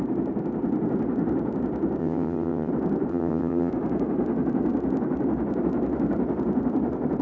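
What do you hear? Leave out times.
Southern Railway King Arthur class 4-6-0 steam locomotive No. 777 working hard uphill with a train.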